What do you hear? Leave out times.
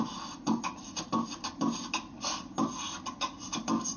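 Human beatboxing into cupped hands: a rhythm of deep kick-drum sounds with hissed snare and hi-hat sounds between them.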